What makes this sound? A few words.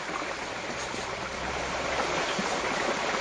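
stream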